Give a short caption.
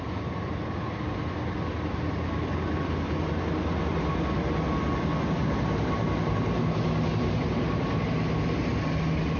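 Diesel-hauled passenger train pulling slowly into a station.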